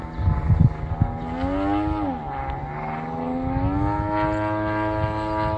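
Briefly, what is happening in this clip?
MVVS model-aircraft engine of a Flamingo M1 RC plane droning high overhead in flight.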